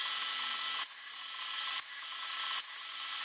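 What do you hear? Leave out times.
Table saw cutting box-joint fingers into a wooden board, pass after pass.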